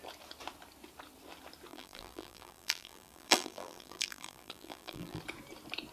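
Close-miked chewing and smacking of fufu and bitter leaf soup eaten by hand, with irregular wet mouth clicks; the loudest smack comes about three and a half seconds in.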